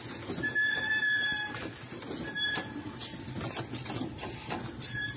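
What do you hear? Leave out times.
Pot-filling machine running on a conveyor line.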